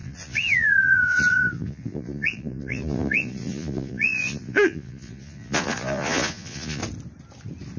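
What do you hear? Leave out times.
Domestic pigeon flock flying over the loft.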